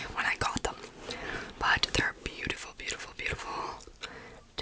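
Soft whispered speech close to a microphone, broken by scattered small clicks.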